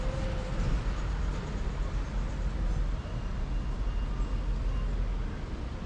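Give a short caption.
Steady low rumble of outdoor street ambience with road traffic.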